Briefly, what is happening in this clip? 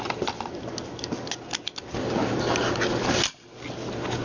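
Camera handling noise: a scatter of clicks and knocks over a faint low hum.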